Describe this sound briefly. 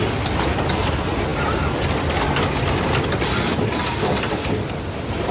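Automatic wire cutting, stripping, crimping and connector-housing assembly machine running: a steady mechanical clatter with sharp clicks and knocks as its heads and gripper work.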